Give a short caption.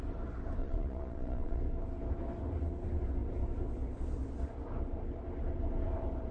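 Tokyo Metro 7000-series electric train running on the line, a steady low rumble of wheels on rail with a constant motor whine over it and scattered clicks.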